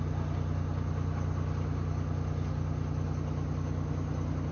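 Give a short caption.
Diesel truck engine idling steadily, heard from inside the cab.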